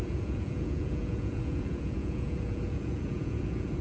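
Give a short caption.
Cabin noise of a Boeing 737-800 heard from a window seat over the wing on final approach: a steady rumble of its CFM56-7B engines and the rushing air.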